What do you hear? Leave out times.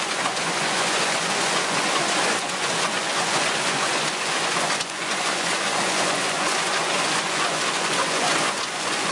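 Hailstorm of ping-pong-ball-sized hailstones with heavy rain, pelting parked cars, pavement and a wooden deck in a dense, steady hiss.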